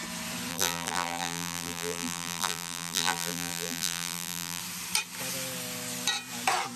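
Raw chicken pieces frying with garlic and onion in a honeycomb-textured stainless pan, turned with a spatula: a steady sizzle with scrapes and knocks of the spatula against the pan every second or so, over a low steady hum.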